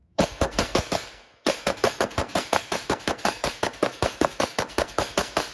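Zastava M70 AK-pattern rifle in 7.62x39mm firing a rapid magazine dump: about six quick shots, a short pause, then a steady string of about two dozen more at roughly five a second until the firing stops.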